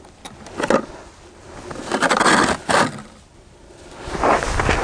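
Handling noises from someone kneeling at an ice hole: a sharp click about a second in, then two spells of rustling and scraping from clothing and snow, with another click near the middle.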